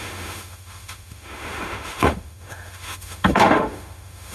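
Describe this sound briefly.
Rough-sawn lumber boards sliding and scraping as they are pulled off a wagon.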